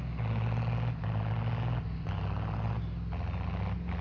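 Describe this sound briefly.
Heavy diesel vehicles running hard as a tractor drags an ex-military REO truck across rough ground.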